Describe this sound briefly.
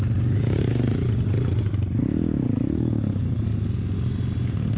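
MRF 140 RC Big pitbike's single-cylinder four-stroke engine running while the bike is ridden off-road.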